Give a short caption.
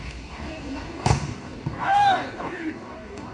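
Volleyball being played.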